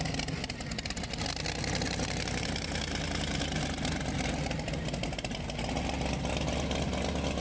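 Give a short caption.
Hot rod engine running steadily at a fast idle, loud and even throughout, with small swells in pitch.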